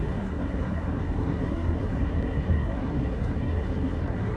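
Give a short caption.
Steady cabin drone of a jet airliner in flight, engine and airflow noise, with a faint steady whine over it.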